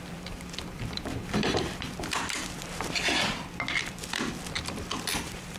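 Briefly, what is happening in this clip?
Irregular clicks and clacks from a plastic model of a quick jaw-change lathe chuck as its jaws are worked with a T-handle wrench and reversed.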